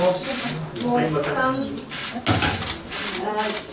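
Voices talking quietly in a room, with a few short clicks in among them.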